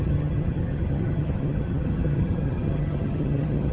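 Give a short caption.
Union Pacific manifest freight train rolling past, a steady rumble of wheels on rail.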